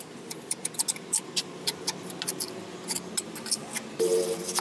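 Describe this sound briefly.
Small hand trowel scraping and smoothing wet cement mortar over a miniature brick wall.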